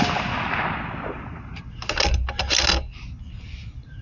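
A 6BR bolt-action rifle with a muzzle brake fires a single fouling shot: a sharp report whose echo fades over about two seconds. About two seconds in come a few sharp metallic clicks as the bolt is worked.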